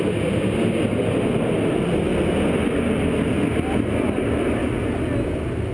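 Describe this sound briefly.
Blue Angels F/A-18 Hornet jets flying over in formation.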